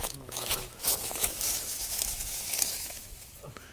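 Boots walking through long pasture grass, a run of irregular swishing, crunching steps with rustling of the grass as the shed antler is reached and lifted, dying away about three seconds in.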